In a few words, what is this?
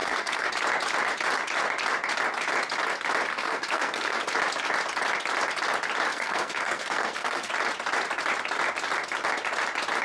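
applause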